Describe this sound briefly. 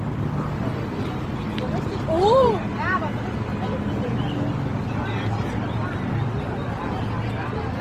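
Busy street crowd: a babble of passersby's voices over a steady rumble of traffic.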